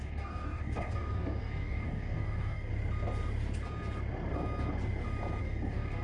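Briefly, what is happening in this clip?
Semi truck's backup alarm beeping steadily in even repeats over the diesel engine's low running drone as the rig reverses a livestock trailer.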